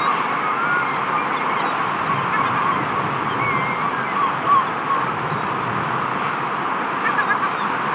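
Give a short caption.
A flock of birds calling continually over the steady wash of the sea. The calls are short and many, and crowd into louder, busier bunches several times.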